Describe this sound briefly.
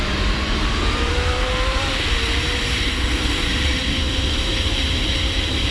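Honda CBR1000RR Fireblade SP's inline-four engine at track speed, heard through heavy wind rush on a shoulder-mounted camera.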